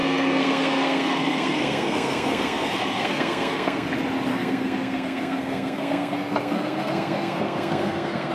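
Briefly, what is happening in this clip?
New Holland T8390 tractor's six-cylinder diesel engine working hard as it pulls a three-furrow plough.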